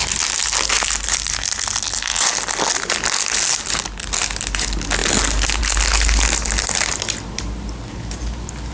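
Crinkly plastic wrapper of a dessert being handled and torn open, a dense crackling for about seven seconds that then drops away to a few faint clicks.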